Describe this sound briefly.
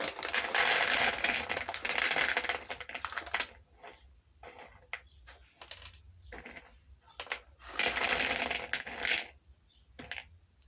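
Raw peanuts poured from a paper bag into a plastic bowl and sorted by hand: scattered light clicks of nuts on plastic.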